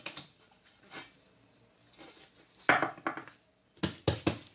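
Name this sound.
pans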